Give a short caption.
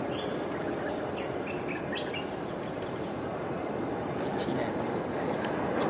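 Forest insects droning in one steady, high-pitched note, with short bird chirps a few times over it.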